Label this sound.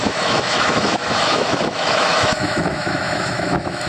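helicopter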